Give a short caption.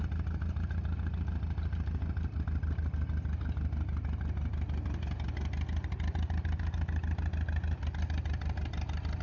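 1920 Cletrac Model W 12-20 crawler tractor's four-cylinder engine running steadily as the tractor drives along.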